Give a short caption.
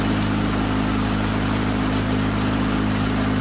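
Outboard motor of a small aluminium coaching boat running steadily at low speed, with water and wind noise around the hull.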